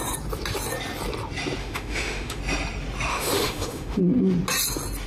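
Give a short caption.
Metal fork scraping and clinking against a thin gold-coloured metal noodle pot as noodles are gathered up. The scraping comes in several bursts, with quieter stretches between.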